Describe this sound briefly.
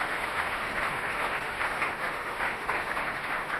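Audience applauding, many hands clapping together.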